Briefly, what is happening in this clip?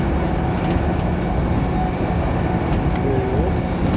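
Steady low rumble of a moving passenger train heard from inside the carriage, with faint voices.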